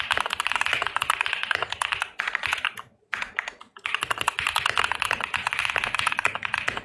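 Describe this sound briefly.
Fast typing on a custom Portico mechanical keyboard fitted with lubed and filmed Tecsee Oreo linear switches, AKKO Silent Cherry keycaps and PE foam and tape mods: dense runs of keystroke clacks, broken by a few short pauses.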